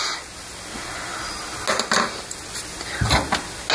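Wire coat hangers handled and set down on a wooden workbench: one sharp click about two seconds in, then a soft knock and a few quick clicks near the end, over quiet room tone.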